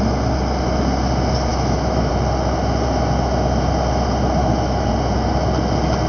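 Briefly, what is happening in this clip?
Komatsu PC78 excavator's diesel engine running steadily with the hydraulics working as the boom and arm move.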